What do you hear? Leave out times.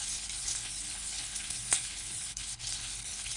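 Freshly added chopped onions sizzling steadily in hot butter and oil in a stainless steel kadai.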